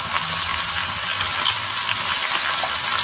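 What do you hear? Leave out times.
A wire whisk stirs batter in a bowl, giving faint soft clicks.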